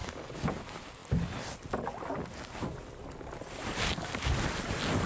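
Wind on the microphone and water lapping against a small boat's hull at sea, with a few scattered knocks and clicks.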